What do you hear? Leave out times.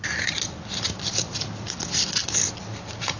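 Paper rustling and crinkling as a small folded paper leaflet is opened out and handled.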